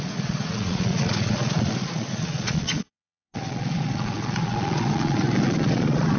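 Engine of a motor vehicle running steadily and getting louder toward the end, broken twice by sudden dropouts to silence.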